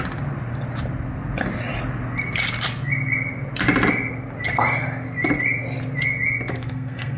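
Fingers pressing and patting cookie-dough rounds flat on a parchment-lined metal baking tray: a scattered series of soft taps and clicks with paper rustle. A faint high steady tone comes and goes in short pieces through the middle.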